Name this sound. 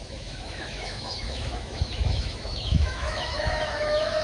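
rooster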